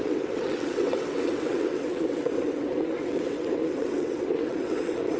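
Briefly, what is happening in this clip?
Steady rolling noise of a bike riding along a paved street, a continuous even hum with a few faint ticks.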